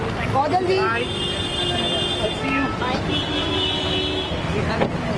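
Busy street traffic noise with people calling out over it. A vehicle horn sounds twice in long steady blasts, about half a second in and again just past the middle.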